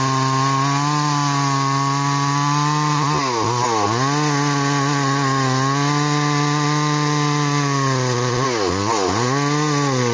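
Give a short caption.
Stihl MS 382 two-stroke chainsaw at full throttle, cutting into the trunk of a large tree.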